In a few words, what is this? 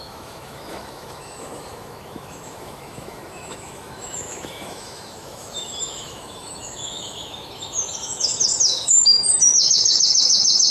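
wildlife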